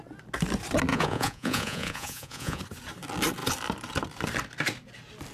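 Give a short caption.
Foil-wrapped trading card packs crinkling and rustling in irregular handfuls as they are handled and stacked, with the cardboard display box being moved.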